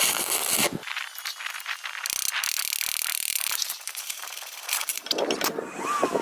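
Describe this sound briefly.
Stick-welding arc from a Miller Dynasty 300 crackling steadily.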